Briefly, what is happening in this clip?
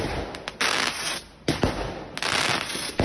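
Fireworks going off.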